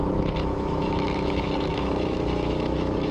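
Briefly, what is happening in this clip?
Small gasoline go-kart engine running under throttle, heard from onboard the kart, its pitch dipping and rising again a few times.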